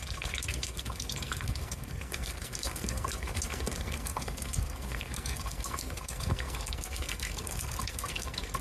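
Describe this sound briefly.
Large water drops falling into a shallow puddle, splashing in a quick, irregular patter.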